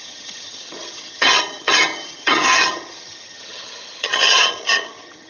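Thin-sliced onion rings dropped a few at a time onto a very hot griddle, each drop hissing in a short sizzle that dies away, five in all.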